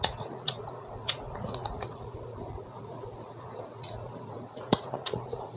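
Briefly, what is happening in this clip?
Close-up eating sounds of a man biting and chewing green mango: irregular wet, crunchy mouth clicks and smacks throughout, over a steady low hum.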